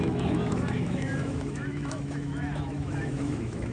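Stand-up jet ski engine running out on the water, its droning note dropping in pitch about a second in and holding lower as the ski slows, with people talking over it.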